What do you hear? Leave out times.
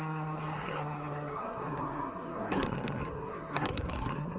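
Inside the cabin of a ZVW30 Toyota Prius race car, its 1.8-litre 2ZR-FXE four-cylinder engine drones at a steady, unchanging pitch.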